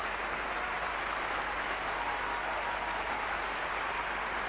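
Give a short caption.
Large audience applauding, a dense and steady clapping that holds without letup.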